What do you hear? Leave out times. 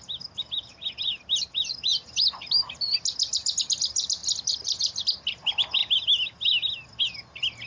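Singing bush lark (Horsfield's bushlark, Mirafra javanica) singing from a perch: a long, rapid, varied stream of ringing notes and trills, broken by brief pauses.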